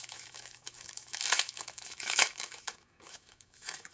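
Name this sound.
card pack wrapper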